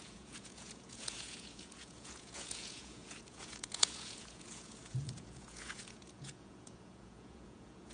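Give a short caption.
Thick white slime squeezed, stretched and torn apart by hand, giving off soft crackling, crinkling sounds in scattered short bursts.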